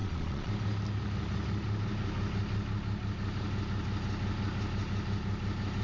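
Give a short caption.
Pickup truck engine idling in slow, stop-and-go traffic, heard from inside the cab: a steady low hum with a fast, even pulse.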